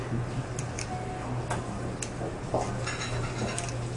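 Poker chips being handled at the table, a scattering of light, irregular clicks, over a low steady hum.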